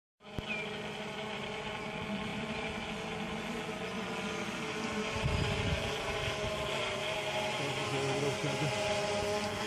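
Quadcopter drone's rotors buzzing steadily overhead: a chord of several whining tones that drift slightly in pitch as it flies, with a brief low rumble of wind about five seconds in.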